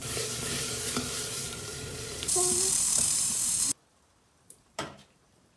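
Food sizzling in a lidded pot over an open wood fire, the hiss growing louder about halfway through. It cuts off abruptly, followed by a few light clinks of a ladle on metal dishes.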